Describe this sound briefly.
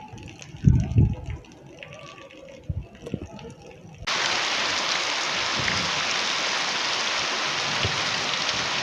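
Rain falling steadily on a clay-tile roof.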